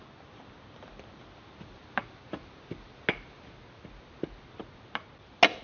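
Shovel blade and steel bar striking dirt and stone while digging in a rock to bed it as a step: about eight sharp, irregular knocks and scrapes in the second half, the loudest just before the end.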